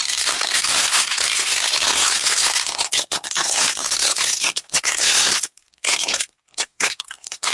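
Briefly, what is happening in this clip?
Clear plastic bag crinkling as it is handled and pulled off a bundle of small zip bags of diamond-painting drills.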